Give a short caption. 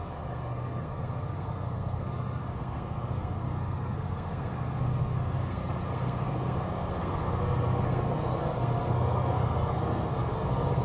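Diesel freight locomotive approaching, its low engine rumble growing steadily louder as the train nears.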